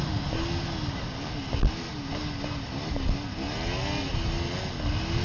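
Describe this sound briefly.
Yamaha snowmobile engine running at speed, its pitch rising and falling again and again with the throttle. Several short low thumps come through.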